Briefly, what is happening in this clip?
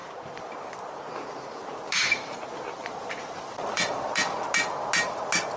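Blacksmith's hammer striking a red-hot railroad spike on a steel anvil, each blow giving a brief metallic ring.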